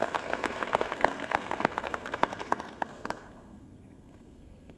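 Audience applauding, a patter of many hand claps that dies away about three and a half seconds in, leaving quiet room tone.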